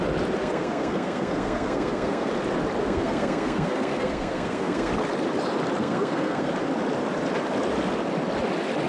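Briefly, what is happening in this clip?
Steady rush of the Madison River's fast riffle water.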